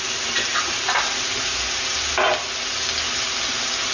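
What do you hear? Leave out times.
Celery and onions sizzling steadily in olive oil in a skillet.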